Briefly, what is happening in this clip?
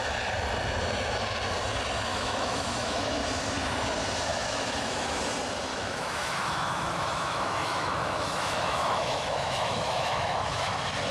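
AV-8B Harrier II jump jet's Pegasus turbofan running with a steady high whine.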